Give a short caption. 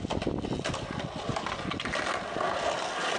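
Skateboard wheels rolling over a concrete path toward the camera, a steady rumble.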